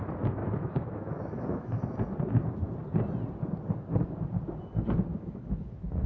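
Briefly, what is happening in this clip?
Thunder rolling overhead.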